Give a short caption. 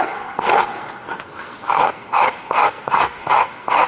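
Vacuum-formed plastic slat tip rubbed back and forth on a sanding block, smoothing its corner.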